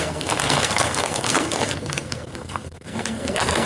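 Rapid crinkly crackling and crunching of puff corn snacks being handled and chewed, with rustling of the snack packet.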